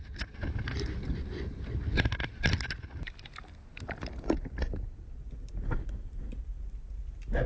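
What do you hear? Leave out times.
A small fishing boat's engine runs with a low, steady rumble.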